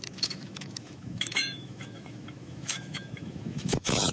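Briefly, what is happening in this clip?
Sharp metallic clinks and rattles as a steel screw-type concrete anchor and a galvanised steel post base are handled.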